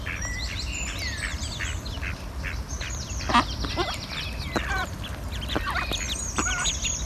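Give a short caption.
Mallard ducklings peeping as they feed.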